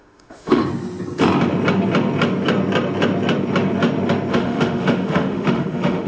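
Hobart MG2032 meat mixer grinder started from its foot switch about half a second in, then running with a steady mechanical noise and an even rapid knocking, about three or four knocks a second.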